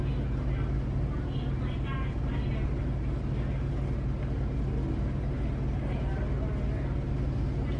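Steady low hum with a constant noise over it, like a fan or appliance running, with faint voices in the background briefly about two seconds in.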